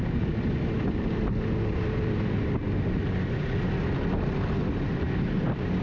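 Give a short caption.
Ski-Doo snowmobile running steadily under way, with wind buffeting the microphone.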